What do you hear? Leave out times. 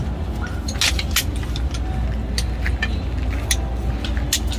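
Irregular sharp clicks and clinks of small hard objects being handled, over a steady low rumble.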